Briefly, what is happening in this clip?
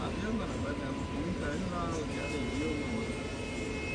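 Cabin noise on the upper deck of a London double-decker bus moving slowly in traffic.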